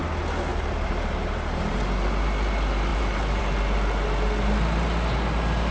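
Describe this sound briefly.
Heavy snow-clearing machine's diesel engine running steadily, its low note shifting a few times.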